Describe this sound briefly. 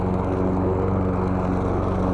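Gas walk-behind rotary lawn mower with a rear grass bag, its small engine running steadily while mowing a leaf-covered lawn.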